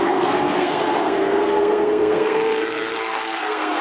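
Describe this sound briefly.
Several super truck race engines running hard together on the track, their pitch rising and falling as the trucks accelerate, lift and pass.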